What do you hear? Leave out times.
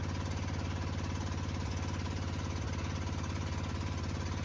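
1936 Ford truck's flathead V8 running loud and open, with no exhaust system, as the truck drives down the road; a steady, heavy rumble with a rapid pulsing beat.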